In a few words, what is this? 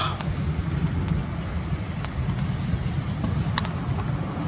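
cricket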